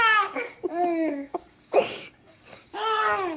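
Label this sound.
toddler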